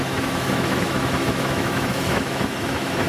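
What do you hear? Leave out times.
Honda Gold Wing 1800 motorcycle's flat-six engine running steadily at cruising speed, with wind rushing over the microphone.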